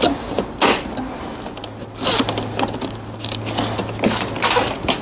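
Hard plastic clicks and taps as an F8x-style kidney grille is lined up and pressed into a BMW E92's front bumper: a sharp click about half a second in, small scattered taps, and another sharp click near the end.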